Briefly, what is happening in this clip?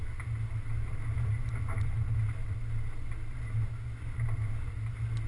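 Low, uneven rumble of an off-road 4x4 driving slowly along a rough dirt track, picked up by a camera mounted on the hood, with occasional small clicks and knocks from the road and the body.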